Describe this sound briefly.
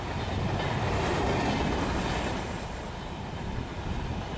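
WDP-4D diesel locomotive sounding its horn in two short blasts.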